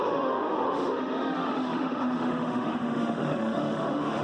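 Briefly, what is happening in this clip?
NASCAR Cup Series stock cars' V8 engines running as the field circles the track below, a loud steady sound from the grandstand.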